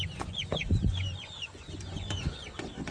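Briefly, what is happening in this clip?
A brood of young KUB village chickens peeping.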